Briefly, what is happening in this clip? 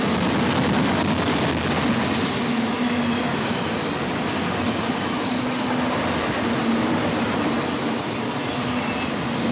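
A long freight train of autorack cars rolling past.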